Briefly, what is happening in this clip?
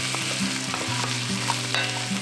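Diced onion, carrot and celery sizzling in hot oil in an enamelled cast-iron pot, with a wooden spoon scraping and tapping as they are stirred.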